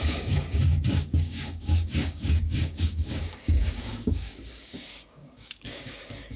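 Paintbrush scrubbing acrylic paint onto cork track underlay: a quick run of rubbing strokes, about three a second, that go fainter after about four seconds.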